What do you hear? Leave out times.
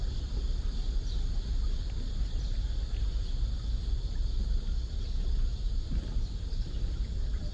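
Steady, high-pitched chorus of insects singing from the reeds, unbroken throughout, over a low steady rumble.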